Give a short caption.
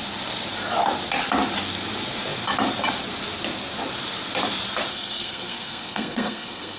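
Chopped onions, green chillies, ginger-garlic paste and curry leaves sizzling steadily in hot oil in a nonstick kadai.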